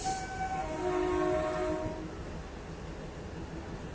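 Train horn sounding two blasts, a short higher one and then a longer, lower one, over a steady low rumble.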